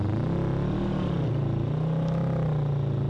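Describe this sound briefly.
Yamaha YZF-R3's 321 cc parallel-twin engine under way.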